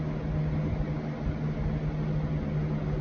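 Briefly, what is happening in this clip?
Steady machine hum with an even rushing noise over it, as from a running fan or similar appliance, unchanging in level.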